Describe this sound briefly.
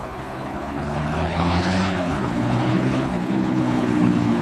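An engine accelerating and getting louder.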